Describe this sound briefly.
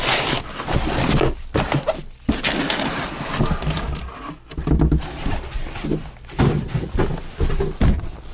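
Cardboard Panini Prizm football hobby boxes and their foil card packs being handled and opened: irregular tearing, rustling and crinkling with sharp little clicks and knocks.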